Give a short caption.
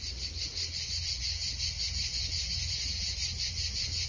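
Insects singing in a high, fast-pulsing chorus, fading in and growing louder, over a faint low rumble.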